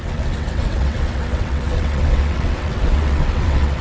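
A Ford 390 cubic-inch V8 with headers and glasspack mufflers running at a steady idle just after start-up, a deep, even low rumble.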